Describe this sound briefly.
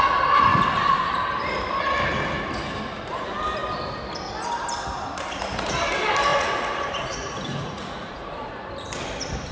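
Players shouting calls to one another during an ultimate frisbee point, echoing in a large sports hall, with running footfalls and sharp taps on the wooden court.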